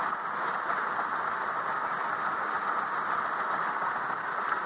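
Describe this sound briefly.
Steady road and engine noise inside the cabin of a moving vehicle.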